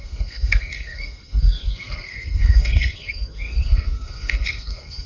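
Outdoor ambience of small birds chirping in short, gliding calls over a low wind rumble on the microphone that comes and goes. A couple of light taps sound, about half a second in and again near the end.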